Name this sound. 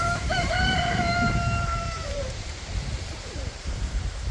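bird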